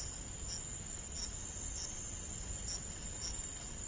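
Night crickets: a steady high trill, with short chirps from another insect repeating roughly every half second or so.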